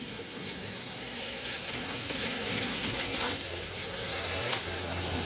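Motorized garage door running, a steady mechanical hum and rattle whose low rumble grows louder through the second half, then cuts off suddenly at the end.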